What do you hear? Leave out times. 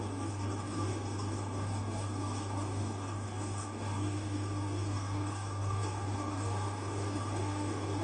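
Electric meat grinder running steadily with a deep motor hum as it grinds macarons and ice cream through its cutting plate.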